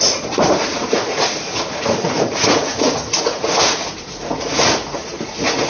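White mailing envelope crinkling and rustling as a cardboard box of pennies is pushed into it, with irregular soft scrapes of cardboard against the envelope.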